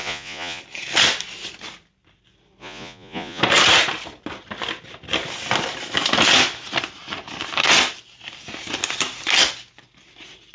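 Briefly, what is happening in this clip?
Sheets of printed paper and newspaper handled close to the microphone.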